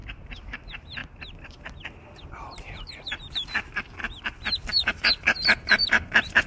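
Mallard ducklings peeping: many short, high, overlapping peeps repeated several times a second, getting louder about three seconds in. These are the insistent calls of ducklings cut off from the hen by a curb they cannot climb.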